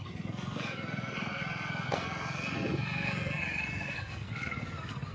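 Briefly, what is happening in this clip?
Outdoor ambience: a steady low rumble with long, drawn-out high tones over it and a few faint clicks.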